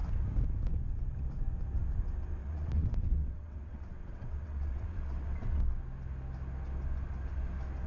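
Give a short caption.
Road noise inside a moving 2011 Honda Civic, from its 1.4-litre petrol engine and its tyres on the road: a continuous low rumble.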